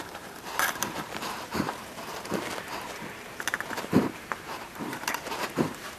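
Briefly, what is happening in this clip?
Steel nuts being threaded by hand onto exhaust manifold studs, with irregular small metallic clicks and a few soft knocks as the gloved hands handle the nuts and manifold.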